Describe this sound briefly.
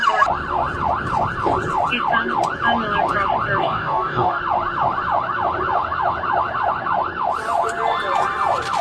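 Police car sirens.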